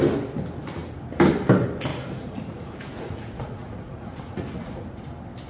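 Scraping and knocking from hands working on a folding electric bike. There is a burst right at the start and two sharper knocks about a second in, then only a few faint clicks.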